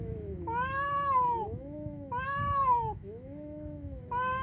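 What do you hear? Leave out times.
Two domestic cats yowling at each other in a territorial standoff.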